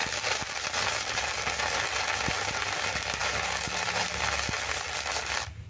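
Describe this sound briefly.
Water lily seeds popping in hot sand in a wok.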